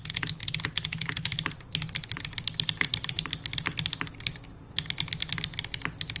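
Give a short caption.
Typing on a custom tenkeyless mechanical keyboard (Hiney TKL One, full aluminium plate, no foam) fitted with lubed, filmed Cherry MX Red Hyperglide linear switches and GMK keycaps. Fast, steady keystroke clacks with a few brief pauses.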